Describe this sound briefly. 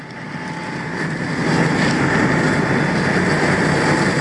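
Loud steady engine-like rumble.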